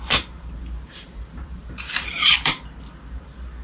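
Metal chopsticks clicking against a porcelain bowl and each other as food is picked up. There is a sharp click just after the start, a short scraping rustle about two seconds in, and another sharp click right after it.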